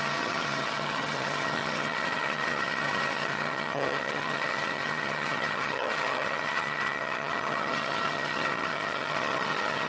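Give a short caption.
Fire engine running steadily, with a constant hiss of water and steam over the burning car.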